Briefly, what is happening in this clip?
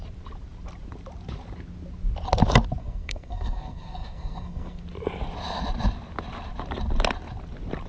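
Low wind rumble on the microphone with scattered knocks and clicks from footsteps and handling on shoreline rocks, as a small flathead catfish is carried to the water's edge to be released.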